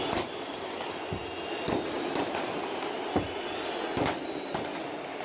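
Roar of a large stadium crowd, broken by sharp bangs about once a second, the loudest about three and a half seconds in.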